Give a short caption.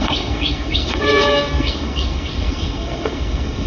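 Kitchen knife slicing carrot and cucumber on a plastic cutting board: sharp knocks of the blade striking the board at irregular intervals.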